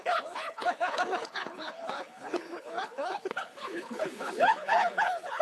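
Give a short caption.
Several young men laughing and snickering, overlapping and nearly continuous, in short rising-and-falling bursts.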